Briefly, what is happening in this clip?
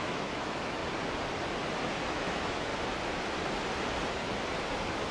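Ocean surf washing up over wet sand at the water's edge: a steady, even hiss of breaking and receding waves.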